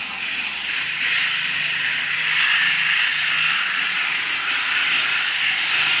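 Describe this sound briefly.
Handheld electric disc sander running steadily, its pad sanding across a pine board.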